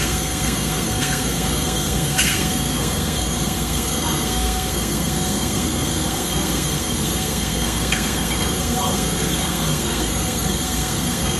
No., Fuqun Street, Xiangshan District, Hsinchu City, Taiwan - Scaffolding Removal
Workers take down scaffolding from a nearby house and load it into a truck. Fuqun Gardens community. Recorded from the front porch. Stereo mics (Audiotalaia-Primo ECM 172), recorded via Olympus LS-10.